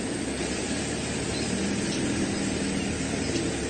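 Floodwater rushing through a street: a steady, even rush of noise, with a faint low hum for a second or two in the middle.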